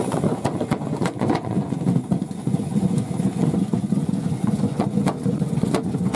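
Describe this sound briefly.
Homemade apple scratter's drive motor running steadily, with apples knocking against the wooden hopper several times. The drive belt is loose and slipping, so the oak grinding drum is not biting into the apples.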